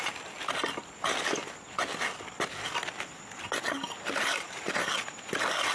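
A digging tool striking and scraping into dry, crumbly soil, about eight or nine irregular sharp knocks with loose earth and dry leaves rustling between them.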